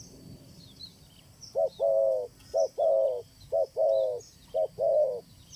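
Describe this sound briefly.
Spotted dove cooing.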